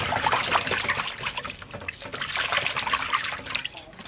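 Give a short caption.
Water poured from a plastic dipper into an aluminium basin.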